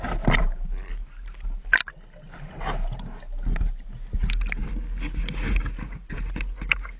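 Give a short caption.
Water sloshing and gurgling around a handheld camera as a diver moves through the water up toward the surface, with many sharp irregular knocks and clicks of handling, over a steady low hum.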